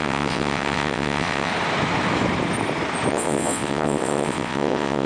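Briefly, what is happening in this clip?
Diesel engines of NovaBus RTS-06 city buses (Detroit Diesel Series 50) running in close street traffic.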